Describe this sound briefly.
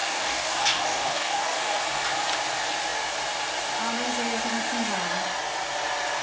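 Handheld hairdryer blowing steadily on a gentle, near-cold setting, drying a dog's face and head fur.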